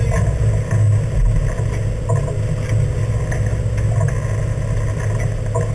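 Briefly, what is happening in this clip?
Fishing boat's engine running with a steady low rumble and a faint steady hum above it, with an occasional bump or knock.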